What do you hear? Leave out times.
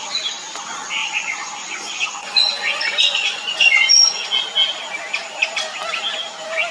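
Many small birds chirping and calling at once, with short, overlapping chirps and a few quick whistles.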